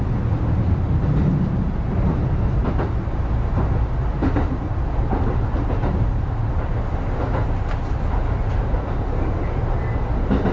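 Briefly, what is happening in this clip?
Electric commuter train running along the track, heard from inside the front car: a steady low rumble of wheels on rail with occasional short clicks and knocks.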